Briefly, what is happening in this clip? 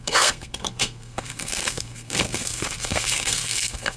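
Trading-card box being torn open and its foil pack crinkled in the hands: irregular rips, crackles and crinkles, over a steady low hum.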